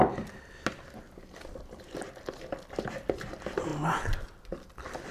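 Thick pumpkin cake batter being stirred by hand in a plastic mixing bowl: irregular soft scrapes and taps as melted butter is worked into the dough.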